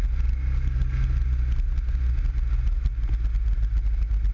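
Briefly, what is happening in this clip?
PGO 500i off-road buggy's engine running under way on a dirt trail, a steady low drone with slight changes in revs, heard from the driver's seat.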